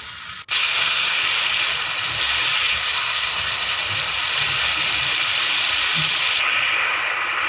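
Onion, tomato and spice masala in ghee with added water boiling in a metal pan: a steady sizzling, bubbling hiss that cuts in suddenly about half a second in.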